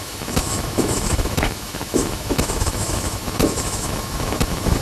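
A steady tick, one sharp click each second, over faint room tone, with faint scratching noises between the ticks.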